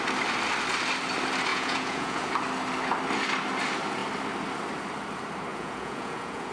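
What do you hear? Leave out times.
Volvo EC 700B HR demolition excavator working under load, its engine and hydraulics giving a steady hum while the MBI CR 80R concrete shear crushes heavily reinforced concrete with continuous crunching and grinding. A few sharp cracks break through as the concrete gives way.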